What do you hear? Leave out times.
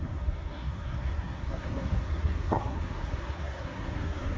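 Heavy truck's diesel engine idling, a steady low rumble.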